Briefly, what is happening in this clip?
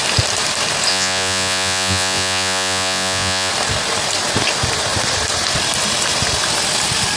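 Pakoras deep-frying in hot oil, a steady sizzle.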